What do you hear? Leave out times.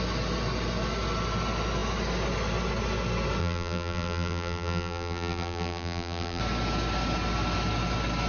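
Steady whir and hum of a laser cutter's ventilation fans running, with a faint high tone above it.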